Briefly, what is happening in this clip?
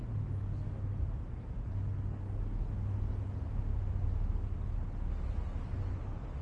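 A motor vehicle's engine running with a steady low rumble, over general city street noise.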